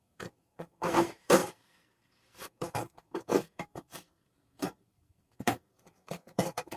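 Screwdriver tightening screws into a slow cooker's metal base: an irregular series of short clicks and scrapes of metal on metal, with a couple of longer scraping strokes about half a second in.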